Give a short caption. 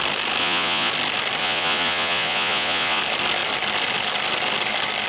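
HPT MA-IW155N cordless brushless impact wrench hammering without pause at full power, driving a bolt tight on a hydraulic torque tester to measure its maximum tightening torque. The hammering is loud and steady throughout.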